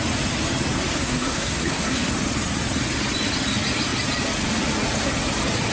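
Band sawmill running steadily, its motor humming as the blade rips a log lengthwise into a slab.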